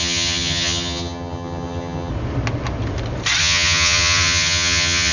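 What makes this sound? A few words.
power screwdriver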